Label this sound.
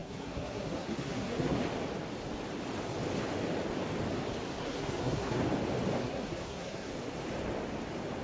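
ocean waves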